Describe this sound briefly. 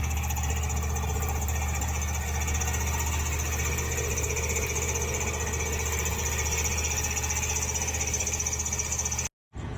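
1968 Jeep Gladiator's AMC 327 V8 idling steadily, with its ignition timing set too far advanced at 15° before top dead centre.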